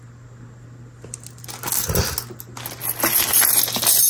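Plastic zip-top bags crinkling and costume jewelry (metal bangles and beaded necklaces) clinking as hands rummage through a pile and lift pieces out. It starts a little under two seconds in and grows busier and louder near the end.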